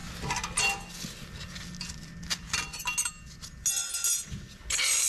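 Metal clinks and light scrapes as a pry bar lifts the old brake pad hardware clips out of a Honda Fit's front caliper bracket. Near the end there is a harsher scraping noise lasting most of a second.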